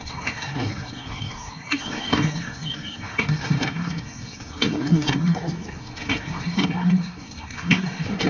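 Hand-pumped tubewell: water gushing from the pump spout and splashing into a metal water pot, with a short knock at each stroke of the pump handle, about once or twice a second.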